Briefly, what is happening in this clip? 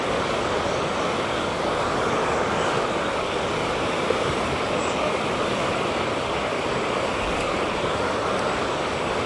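Steady rushing of whitewater from a small river rapid, with a couple of faint clicks early on the way.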